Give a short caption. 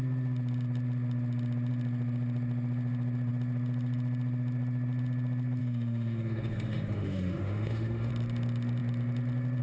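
ATV engine running under way.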